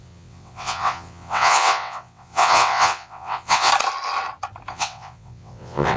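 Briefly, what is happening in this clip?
Plastic toy ambulance handled by hand: irregular clicks and rattles of hard plastic as it is turned over and its rear door is opened.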